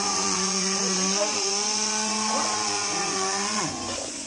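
Small two-stroke power-tool engine running steadily at high revs, then dropping in pitch and winding down near the end.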